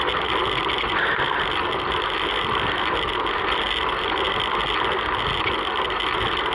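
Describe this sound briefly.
Steady rolling and rattle noise of a bicycle on a paved road, heard through an action camera riding on the bike.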